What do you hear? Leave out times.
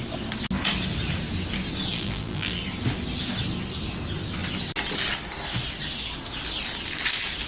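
Meat frying and sizzling in a pan, stirred with a spoon that knocks against the pan.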